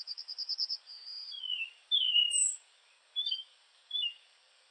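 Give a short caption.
Several small birds chirping and singing.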